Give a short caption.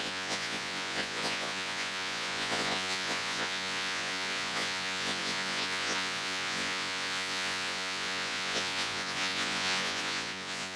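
Steady rain on a tent and its window.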